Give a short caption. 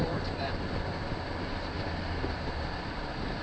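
Steady road noise inside a moving car at highway speed: tyres on asphalt and wind with a low engine drone underneath.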